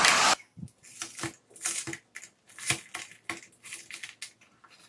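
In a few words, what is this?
heat gun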